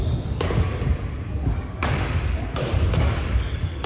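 Badminton rally: sharp racket strikes on the shuttlecock, five or so in quick succession, with short high shoe squeaks and footfalls on the wooden court floor.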